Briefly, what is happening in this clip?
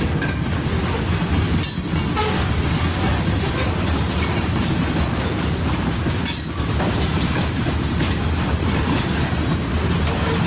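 Covered hopper cars of a freight train rolling past at close range: a steady rumble of steel wheels on the rail, with repeated clicks as the wheels cross rail joints and a few brief high squeaks.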